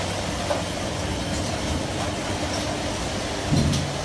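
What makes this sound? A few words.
ship machinery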